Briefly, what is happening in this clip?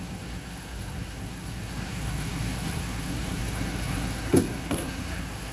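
Tow truck engine idling steadily, with a few sharp metallic clinks as chain hooks are handled.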